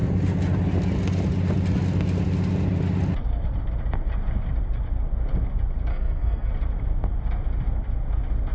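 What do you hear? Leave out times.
Diesel train engine running with a steady droning pitch.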